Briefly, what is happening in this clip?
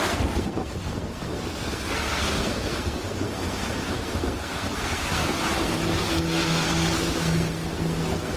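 Sea surf breaking and washing onto the shore in repeated surges, with wind buffeting the microphone.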